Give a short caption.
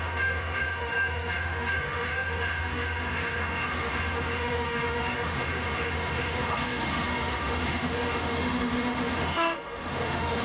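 Diesel-hauled trains.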